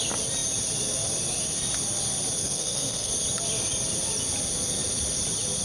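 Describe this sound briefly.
Steady high-pitched chorus of insects in trees, several shrill tones held at once without a break.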